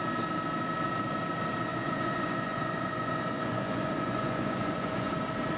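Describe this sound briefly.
Helicopter cabin noise in flight: steady engine and rotor noise with constant high-pitched whining tones over it.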